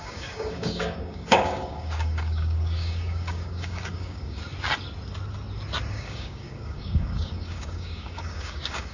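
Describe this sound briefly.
Clicks and knocks as a folding e-bike is handled and set onto a hitch-mounted bike rack.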